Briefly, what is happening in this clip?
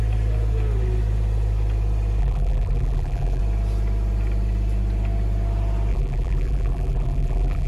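Engine of a small farm utility vehicle running steadily while driving across a field, a loud, even low drone heard from inside its cab.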